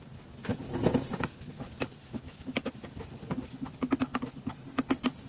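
A wooden spoon stirring chopped onions and garlic in a non-stick frying pan, with a quick run of clicks, taps and scrapes against the pan starting about half a second in.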